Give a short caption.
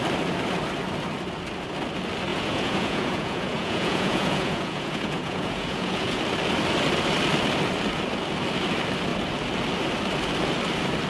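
Heavy rain falling on a car's roof and windshield, heard from inside the car, with the downpour coming in louder waves several times.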